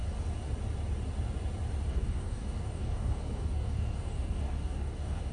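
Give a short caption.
2013 Jeep Wrangler JK's 3.6-litre V6 idling steadily, a constant low hum heard from inside the cab.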